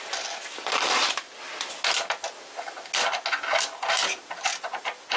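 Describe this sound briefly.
Small metal tools and parts clinking and rattling as they are handled on a tabletop: a string of irregular sharp clinks.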